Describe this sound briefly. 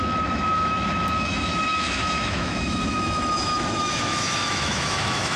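Boeing 737 MAX 8-200's CFM LEAP-1B turbofans at takeoff power on the takeoff roll.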